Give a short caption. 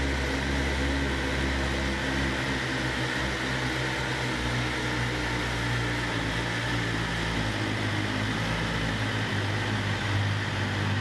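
A BMW S 1000 RR's inline four-cylinder engine idling steadily.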